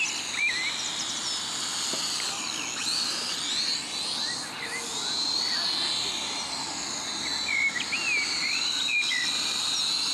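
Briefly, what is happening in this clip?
High-pitched steady whine of a Syma X5C quadcopter's small motors in flight, swelling and fading as it manoeuvres overhead. Birds chirp in short bursts throughout.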